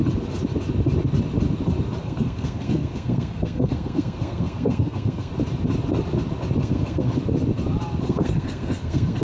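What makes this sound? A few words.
train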